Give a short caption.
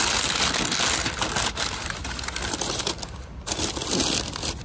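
Packing paper and plastic bags crinkling and rustling as a hand rummages through a cardboard box, in irregular bursts of handling noise.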